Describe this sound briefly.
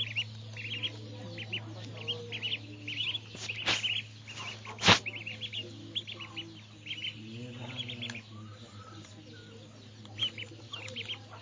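Ducklings peeping in quick, short, high chirps throughout.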